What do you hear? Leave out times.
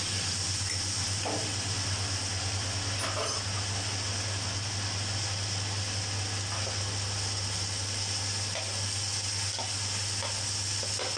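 Food sizzling as it fries in an aluminium kadai, stirred with a flat spatula.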